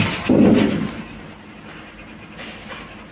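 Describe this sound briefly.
Pencil scratching faintly on paper as small circles are shaded in.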